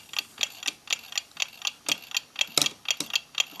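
A mechanical clock ticking steadily, about three ticks a second.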